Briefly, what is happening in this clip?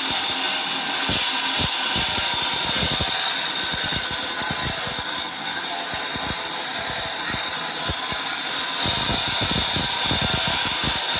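Large corded electric angle grinder cutting into a concrete slab: a steady, high-pitched grinding noise of the disc in the concrete.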